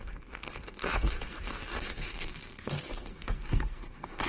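Plastic shrink wrap being torn and peeled off a sealed trading card box, crinkling throughout, with louder crackles about a second in and near the end.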